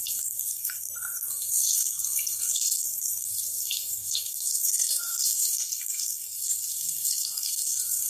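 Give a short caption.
Cabbage balls (kola urundai) deep-frying in hot oil in a kadai.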